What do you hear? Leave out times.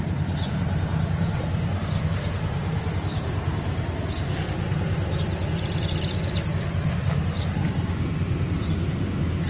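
Outdoor ambience: a steady low rumble under scattered short, high chirps of small birds.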